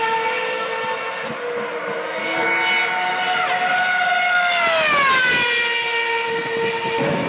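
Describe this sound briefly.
High-pitched scream of 2012 Formula One cars' 2.4-litre V8 engines running on the circuit. The pitch holds steady.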